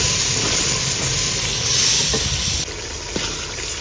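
Masala paste frying in oil in an aluminium pot, sizzling steadily while a ladle stirs it, with a few light scrapes and knocks of the ladle; the paste is being fried down until it browns. The sizzle turns quieter a little before three seconds in.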